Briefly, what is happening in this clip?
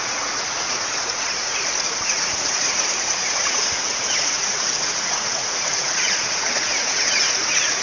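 Turbulent water rushing steadily through a sluice gate into a channel, a constant churning and splashing.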